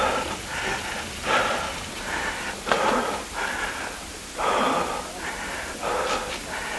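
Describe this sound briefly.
A mountain biker breathing hard while riding.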